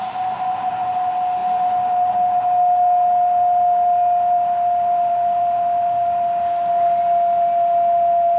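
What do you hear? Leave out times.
Milling machine cutting aluminium: a loud, steady squealing whine that slowly sinks in pitch.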